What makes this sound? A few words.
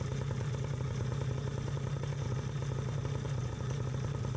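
mini dirt bike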